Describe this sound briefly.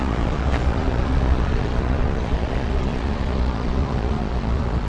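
Outdoor ambience of a steady low rumble.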